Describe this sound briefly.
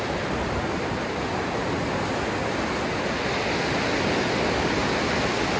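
Ocean surf: small waves breaking and washing up a sandy beach close by, a steady rush that swells slightly as each wave comes in.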